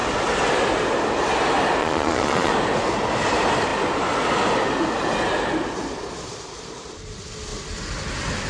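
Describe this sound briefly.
Small motorized Kinder Surprise egg toy trains running on N gauge track: a continuous whirring rattle of tiny motor and wheels on rail that swells and fades as the train circles, with two brief lulls.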